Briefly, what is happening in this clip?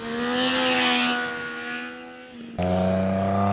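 Triumph Speed Triple RS's 1050 cc three-cylinder engine running at high revs through its Arrow exhaust, in clips cut together.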